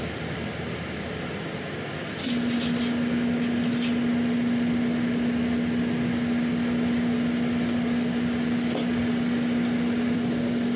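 A steady low appliance hum, one even tone, starts with a few light clicks about two and a half seconds in and cuts off abruptly near the end. A single sharp click sounds partway through it.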